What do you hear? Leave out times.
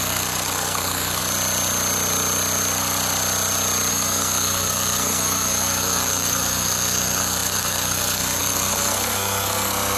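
LEGO V-twin vacuum engine running at high revs, a steady machine sound from its spinning flywheel and working cylinders.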